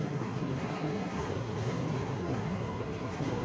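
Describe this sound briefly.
Freight train of tank wagons rolling past close by: a steady rumble of wheels on rail.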